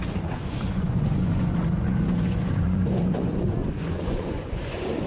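A skiff's outboard motor running steadily underway, with wind buffeting the microphone and water rushing past the hull.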